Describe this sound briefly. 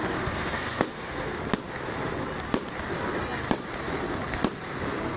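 Fireworks display.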